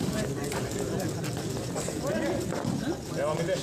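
A volleyball being struck by hand during a rally: a handful of sharp slaps, spaced about a second apart, with the loudest near the end. Background crowd chatter runs underneath.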